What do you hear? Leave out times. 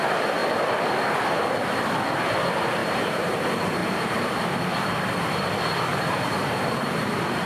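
VK-1A centrifugal-flow turbojet on a KrAZ-255 airfield jet-blower truck running steadily, blowing hot exhaust across the runway to clear snow and ice. It makes a loud, even jet roar with a constant high whine over it.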